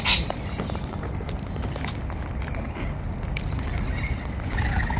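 Small clicks and scratches of cockatoos pecking at and cracking seed close to the microphone, over a steady low rumble, with a short rasping noise just after the start.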